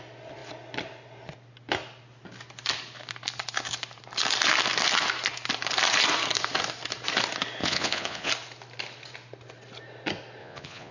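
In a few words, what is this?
card pack wrapper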